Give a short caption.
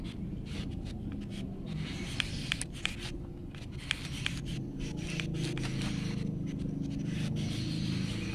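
Marker pen scratching across notebook paper in many short strokes, faint, over a low steady hum.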